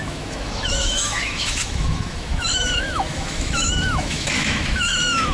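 Young kitten mewing repeatedly, about five thin, high-pitched mews roughly a second apart, several dropping in pitch at the end, over a low rumble.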